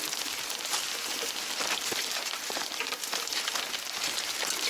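A loaded bicycle pushed through sticky mud: the tyres and footsteps make a steady wet crackle of many small clicks and squelches.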